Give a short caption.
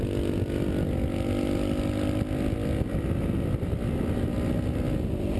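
A small dirt bike's single-cylinder engine heard from the rider's helmet, running hard at steady revs along the road.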